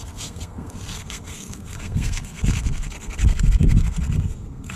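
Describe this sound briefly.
Toothbrush bristles scrubbing baking-soda paste on a corroded car-battery terminal, quick scratchy strokes in rapid succession.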